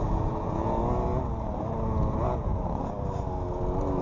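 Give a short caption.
Small youth dirt bike engine being ridden hard, its revs climbing and dropping again and again as the rider opens and closes the throttle, over a constant low rumble of wind on the bike-mounted camera.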